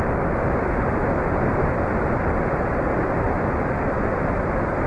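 Falcon 1 first stage's Merlin engine running during ascent, heard through the rocket's onboard camera microphone as a steady, even rumble with little high end.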